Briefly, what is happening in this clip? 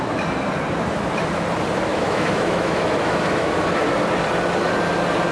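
Walt Disney World monorail train passing close overhead on its concrete beamway: a steady rolling rumble of its rubber tyres and drive.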